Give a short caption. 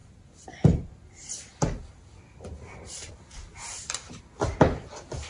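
A baby's hands and knees knocking on a wooden tabletop as she shifts and crawls: four dull thumps spread through, with soft rustling of clothing between them.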